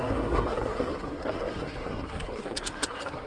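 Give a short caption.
Wind buffeting the microphone over the rolling rumble of a Trek Farley 9.6 fatbike's fat tyres on a dirt forest trail, with the bike rattling over the ground.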